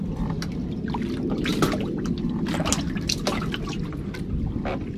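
Water dripping, trickling and spattering in many short splashes at the side of a small wooden canoe, over a steady low rumble of wind and lapping waves.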